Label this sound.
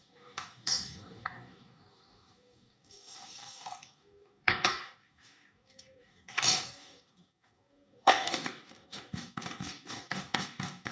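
mixer grinder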